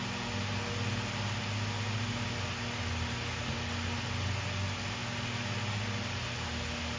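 Steady low hum over an even hiss: background noise of running shop equipment, with no distinct event.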